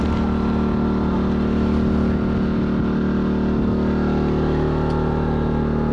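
A fishing boat's engine running steadily, a constant low hum with no change in speed.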